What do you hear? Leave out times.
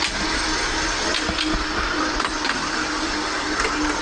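Narrow-gauge electric tram running along its rails, heard from on board.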